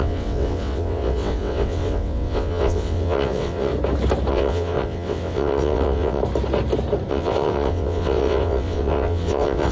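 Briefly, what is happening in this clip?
Light metallic clinking and scattered clicks of a socket wrench and loosening bolt, as a 16 mm bolt at the base of a seat belt is unscrewed.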